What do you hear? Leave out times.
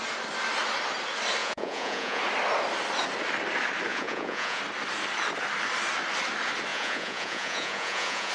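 Coal train of hopper cars rolling past close by: a steady rumble of steel wheels on the rails, with occasional clicks and brief high wheel squeaks.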